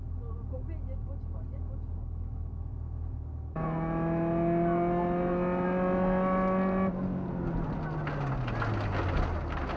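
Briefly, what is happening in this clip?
Škoda 130 rally car's four-cylinder engine heard from inside the cabin: idling at the stage start.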